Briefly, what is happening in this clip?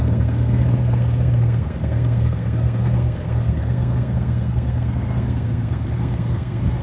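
1967 Ford Mustang convertible's engine idling steadily through its twin tailpipes, a low even hum.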